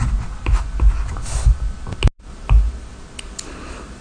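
Low room rumble with a few faint clicks, cut off abruptly a little past halfway, followed by very faint room tone.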